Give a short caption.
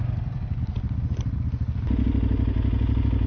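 Adventure motorcycle engine labouring up a loose rocky track.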